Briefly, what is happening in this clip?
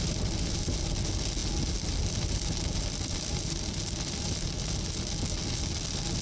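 Steady road noise heard from inside a car's cabin on a highway in heavy rain: a low tyre-and-engine rumble under the hiss of rain and wet spray on the car.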